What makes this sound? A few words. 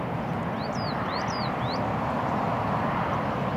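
jet airliner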